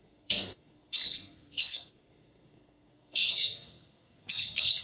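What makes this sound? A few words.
hanging parrot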